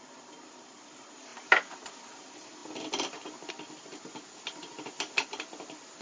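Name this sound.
frying onion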